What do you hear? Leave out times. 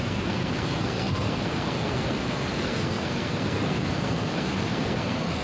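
Steady, even rushing noise of outdoor ambience, with a few faint ticks.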